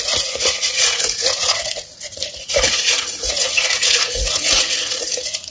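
Crumpled paper slips crinkling and rustling as a hand rummages among them in a small pot, with many small crackles and a brief quieter spell about halfway through.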